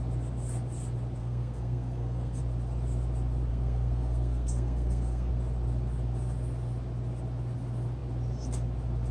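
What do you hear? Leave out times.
A steady low hum, with a few faint ticks over it.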